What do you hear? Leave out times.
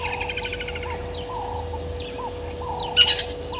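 Birds calling: bursts of quick, sharp clicking notes and a few down-slurred whistled phrases, over a steady high insect buzz.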